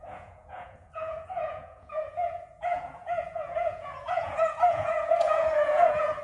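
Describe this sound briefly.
A pack of beagles baying in full cry as they run a rabbit's scent trail, many voices overlapping.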